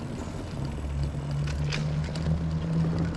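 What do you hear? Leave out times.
Bicycle rolling over brick street pavers, a steady rolling noise from the bike with a few sharp rattles, about three in all, as it goes over bumps.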